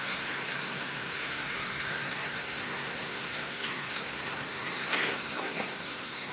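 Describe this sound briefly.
Water spinach sizzling in a hot steel wok with fried beef.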